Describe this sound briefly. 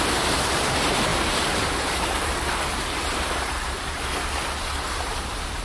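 Surf breaking and washing up a sandy beach, with wind rumbling on the microphone.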